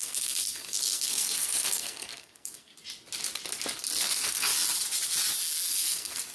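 Packaging crinkling and rustling in irregular bursts as it is handled, loudest in the second half.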